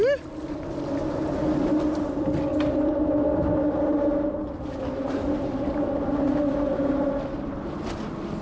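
Steady two-pitched hum of traffic crossing the bridge overhead, fading out about seven seconds in.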